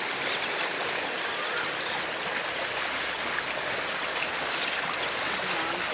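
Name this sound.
stream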